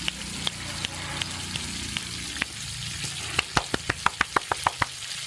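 Skewered potato corn dogs deep-frying in a wok of hot oil: a steady sizzle with scattered pops and crackles. Past the middle comes a quick run of about ten sharp clicks, some six or seven a second.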